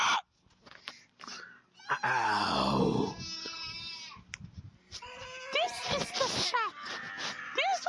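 Animal-like vocal noises answering 'can I pet you?': a long growl falling in pitch about one and a half seconds in, then a high held squeal, and short squeaky cries that rise and fall near the end.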